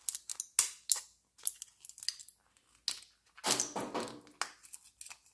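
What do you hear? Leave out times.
Plastic-and-foil pill blister pack crinkling and tearing in quick irregular crackles as tablets are pressed out through the foil.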